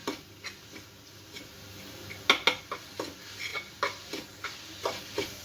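A steel ladle clinks and scrapes against an aluminium pan as sautéed oyster mushroom strips are stirred. The clinks are sharp and irregular, about two a second, and a few ring briefly.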